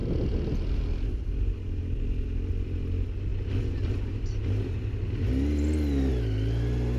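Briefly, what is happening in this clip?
Motorcycle engine running under way, heard from on the bike.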